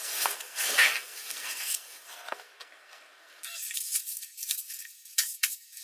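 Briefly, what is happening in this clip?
Plastic wrapping and cardboard packaging being handled: repeated rustling, crinkling and scraping as the packed welder is pulled from its box.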